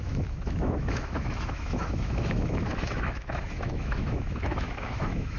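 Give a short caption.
Mountain bike descending a rough trail: heavy wind rumble on the microphone over the noise of the tyres on dirt, with frequent short knocks and rattles from the bike.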